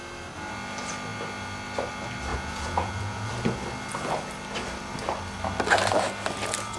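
Steady electrical hum, joined about half a second in by a faint motor whirr, with scattered light clicks and knocks as things are handled close by.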